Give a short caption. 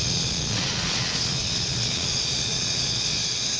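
Electric angle grinder with a cutting disc cutting through a wrought iron bar: a steady high whine with hiss.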